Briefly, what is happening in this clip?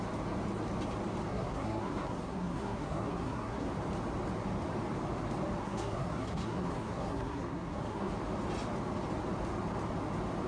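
Steady roar of airflow and engine noise inside a Boeing 777-200LR cabin in cruise, with a few faint clicks.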